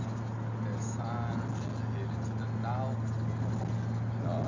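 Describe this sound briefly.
Steady road and engine noise inside a car's cabin at freeway speed.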